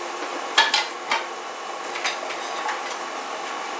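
Kitchenware being handled on a counter: a few sharp clicks and taps, about a second in and again about two seconds in, over a steady low background noise.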